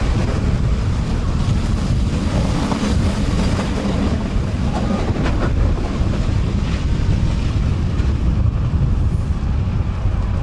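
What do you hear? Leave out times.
A tram running on its rails.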